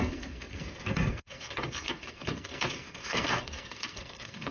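A few separate knocks and clunks with short scrapes from the metal fan grille and fan motor assembly of an outdoor HVAC condenser being handled and lifted out.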